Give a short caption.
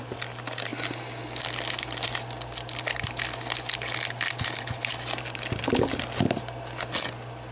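Thin clear plastic bag crinkling and crackling as it is handled and cut open with scissors.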